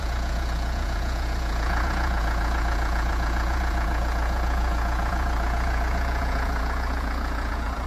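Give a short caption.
Engine of a Toyota Coaster-based dual-mode vehicle running close by, with a strong steady low hum.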